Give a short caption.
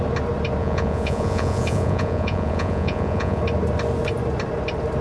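Volvo semi truck's diesel engine idling steadily, heard from inside the cab.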